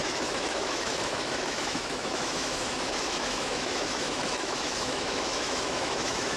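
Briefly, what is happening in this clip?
Norfolk Southern freight train's cars rolling past close by: steel wheels clacking over the rail joints in a steady rhythm over a continuous rolling rumble.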